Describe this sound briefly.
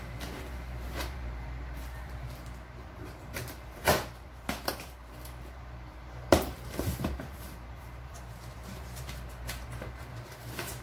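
Cardboard shipping box being opened by hand: packing tape cut and the flaps pulled open, with scattered knocks and scrapes of the cardboard.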